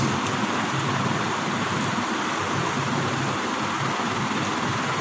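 Steady background hiss with an on-and-off low hum, and a single sharp knock about a third of half a second in.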